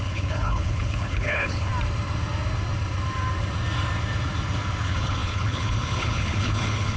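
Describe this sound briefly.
Motorcycle engine idling steadily while stopped.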